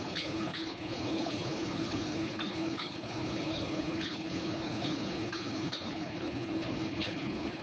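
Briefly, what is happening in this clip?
Gas wok burner running with a steady rushing noise and hum.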